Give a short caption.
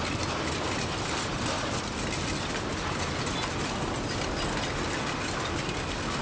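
Industrial scrap-metal shredder running: a loud, steady mechanical din with dense, continuous rattling and clattering of metal pieces.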